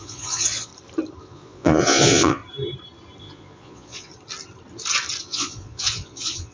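Water poured from a steel jug onto spinach leaves in a steel bowl, tailing off about half a second in, with one louder short rush about one and a half seconds in. Then a string of short rustling, squishing sounds as a hand swishes and rubs the wet spinach leaves in the bowl.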